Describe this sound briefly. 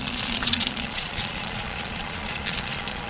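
Chocolate chips poured from a glass measuring cup, pattering onto a tray of saltine crackers as many small, light ticks, over a steady low hum.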